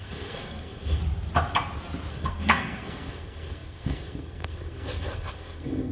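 A scattering of short, sharp clicks and knocks over a faint steady low hum. Among them is the press of a lift's landing call button, which lights up blue; the loudest knock comes a little under halfway through.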